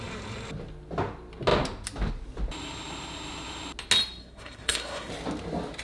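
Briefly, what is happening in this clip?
Irregular clicks, knocks and scrapes of tools and hands working on a flat-pack kitchen base cabinet, with a few short noisy bursts among them.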